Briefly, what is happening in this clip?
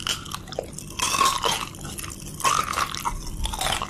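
Close-miked mouth eating sounds.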